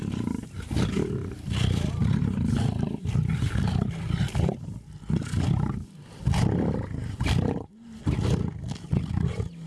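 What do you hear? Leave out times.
Male lions growling as they feed on a kill: a deep, continuous growl broken by short pauses.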